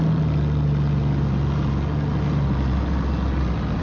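Jet ski engine running steadily.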